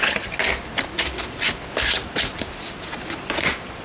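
A tarot deck being shuffled in the hands: a string of irregular card clicks, with a few louder ones near the middle and just before the end.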